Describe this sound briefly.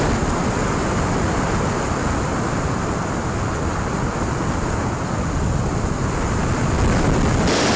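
Loud wind rush over an onboard camera on an electric-powered FMS 1400mm T-28 Trojan RC plane, mixed with the drone of its motor and propeller. The sound changes abruptly several times as the clips cut from one to the next.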